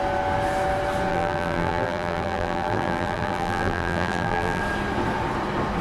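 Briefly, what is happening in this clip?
Interior running noise of a JR East E233-series electric train's motor car between stations: a steady rumble of wheels on rail, with the faint whine of the traction motors drifting slowly in pitch. The car's air conditioning is running.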